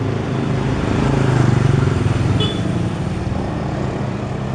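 Motorcycle engine passing close by, growing louder to a peak a little under two seconds in, then fading away.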